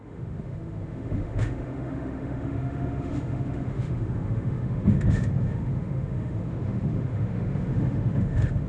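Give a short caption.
Cabin noise of a Kia Sonet automatic driving at about 50 km/h: a steady low rumble of road and engine noise.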